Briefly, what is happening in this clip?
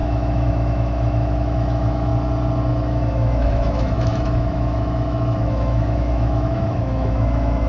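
Excavator's diesel engine running steadily, with a scattering of short knocks and clanks from the digging.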